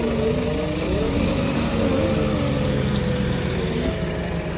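JCB 3DX backhoe loader's diesel engine running under load as its front bucket digs into a gravel pile and lifts, the engine note wandering up and down over a steady low hum.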